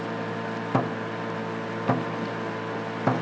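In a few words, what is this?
drum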